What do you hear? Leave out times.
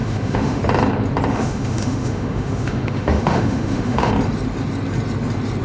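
Wire whisk scraping and clinking against the inside of a stainless steel pot as soup is whisked, with a few sharper knocks scattered through, over a steady low hum.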